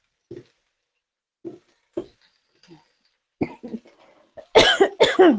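A woman coughing twice in quick succession, loud and sharp, about five seconds in. A few faint soft clicks come before it.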